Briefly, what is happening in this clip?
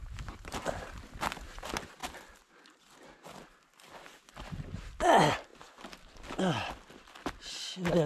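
Footsteps crunching and brushing through dead branches and forest-floor debris, with irregular snaps and rustles of twigs against the body.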